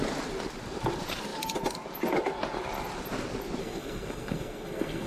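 Electric mountain bike rolling down a forest trail: tyres rustling over dry fallen leaves and the bike rattling, with irregular knocks over bumps, the sharpest a little under two and a half seconds in.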